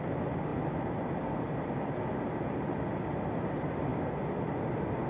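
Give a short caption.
Steady running noise of an X73500 diesel railcar under way, heard from inside the passenger cabin: an even low rumble of the moving railcar with a faint steady whine above it.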